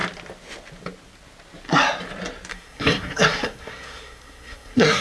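A person breathing hard in a few loud, short huffs, the loudest near the end with a brief grunt.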